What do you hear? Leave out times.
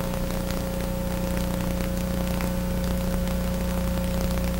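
Steady electrical hum with a few held low tones under an even hiss, the noise floor of a blank stretch of recording.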